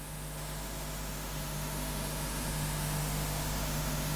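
Steady electrical mains hum with hiss over it from the microphone and sound system, growing slightly louder.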